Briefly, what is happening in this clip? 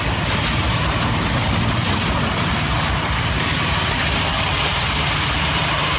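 Engine of a diesel-outline miniature railway locomotive running steadily as it hauls a train of passenger cars past, with a continuous low rumble.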